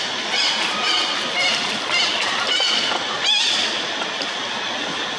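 Long-tailed macaque giving a series of about seven short, high-pitched calls, roughly two a second, the last and loudest about three and a half seconds in.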